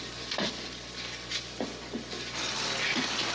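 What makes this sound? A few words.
footsteps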